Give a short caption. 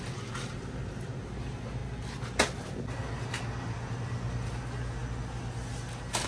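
Shop ambience: a steady low hum from refrigerated display cases and air conditioning, broken by a few sharp clicks and knocks.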